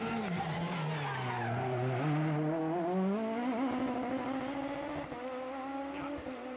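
Peugeot 306 Maxi kit car's four-cylinder rally engine running hard: the revs fall over the first two seconds, then climb again about three seconds in and hold high as the car accelerates.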